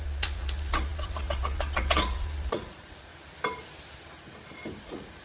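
Front brake caliper of an Opel/Vauxhall Meriva being wiggled off the disc: a quick run of metallic clicks and rattles, then a few clunks with short metallic rings. A loud low hum underneath cuts off abruptly about two and a half seconds in.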